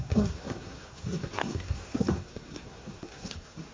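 A Pembroke Welsh Corgi puppy making short, low grunts and play-growls in irregular bursts as it mouths a hand, with a few light clicks between them.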